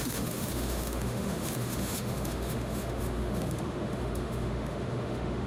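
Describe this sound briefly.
Handling noise: plastic packaging and a plastic-covered tabletop crinkling as items are picked up and shown.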